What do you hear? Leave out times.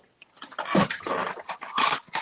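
Irregular clicks, crackles and rustles of craft supplies being handled on a desk as a roll of glue dots is picked up.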